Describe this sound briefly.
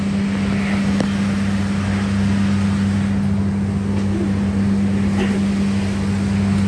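Inside an LRT Jabodebek light-rail carriage, a steady low hum from the train's equipment runs under an even rushing noise as the automatic train wash sprays water over the windows.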